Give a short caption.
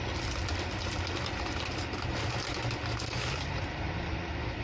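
Crinkling of a foil chip bag as a hand rummages in it, and crunching of chips being chewed, in scattered short crackles over a steady low hum.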